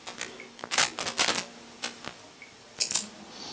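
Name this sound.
metal parts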